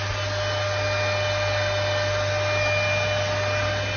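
Hot-air curling styler, an imitation of the Dyson Airwrap, running steadily: its fan blowing air with a steady whine.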